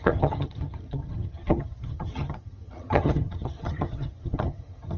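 Dishwasher drain hose and power cord being pulled through a hole in a wooden cabinet: irregular rustling, scraping and knocking of plastic hose and cord against the wood, with louder knocks about one and a half and three seconds in.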